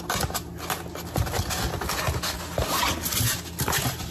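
Packaging being handled and unwrapped: irregular crinkles, taps and knocks of paper and cardboard, over a low steady hum.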